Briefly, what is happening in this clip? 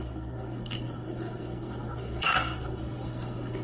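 A metal fork clinking against a glass plate while eating.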